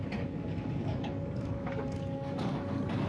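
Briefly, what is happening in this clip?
A JCB 3DX backhoe loader's diesel engine runs steadily with a constant whine under load. Knocks, scraping and rushes of falling soil come from the bucket digging and dumping.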